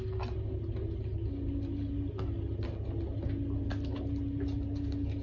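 Tarot cards being shuffled by hand: soft, irregular clicks and flicks of card stock. Underneath are a steady low hum and a faint held tone that steps down in pitch a couple of times.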